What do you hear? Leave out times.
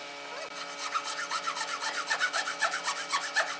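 Table saw running.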